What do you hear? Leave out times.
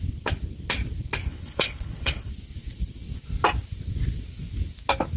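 Hatchet chopping at a wooden stake held upright on the ground.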